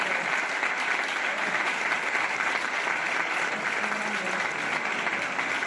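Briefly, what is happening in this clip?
An audience clapping steadily: sustained applause.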